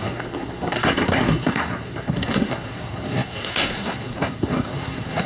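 Cardboard box and its packing being handled and opened: scraping and rustling with scattered light knocks, the sharpest about three and a half seconds in.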